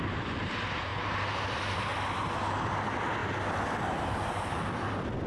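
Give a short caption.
Diesel locomotives of a freight train, led by GTW 5856, drawing closer with their engines running in a steady, deep drone that grows louder.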